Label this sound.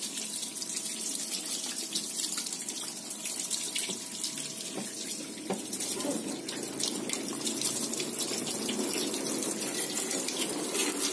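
water spray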